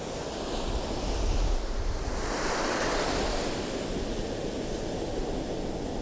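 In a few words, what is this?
ocean surf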